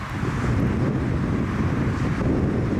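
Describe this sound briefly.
Boeing 747 jet engine noise, a loud, steady, low-heavy sound with wind buffeting the microphone.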